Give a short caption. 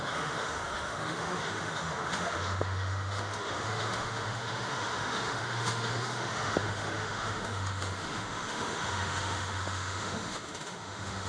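Inside a moving transit bus: the engine's low hum with road and tyre noise on wet pavement, steady throughout.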